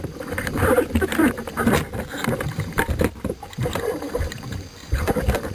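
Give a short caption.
Water rushing and churning over an underwater camera on a speargun as the diver swims, with many irregular clicks and knocks.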